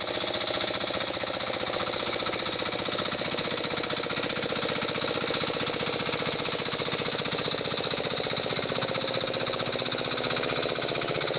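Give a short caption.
Engine of a walk-behind hand tractor running steadily as its cage wheels churn through a flooded rice paddy.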